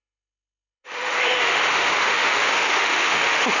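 An audience applauding, fading in about a second in after silence and holding steady.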